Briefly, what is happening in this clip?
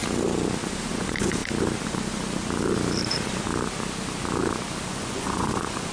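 A domestic cat purring softly and steadily.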